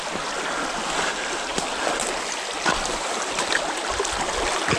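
A shallow creek running steadily, with irregular crunches and snaps of footsteps through brush and leaf litter.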